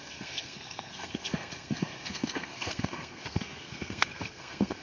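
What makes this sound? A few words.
horse hooves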